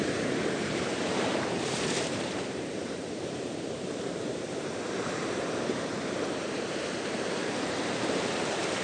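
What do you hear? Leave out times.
Surf on a sandy beach: small waves breaking and washing up the shore, a continuous low rushing that swells and eases several times as the waves roll in.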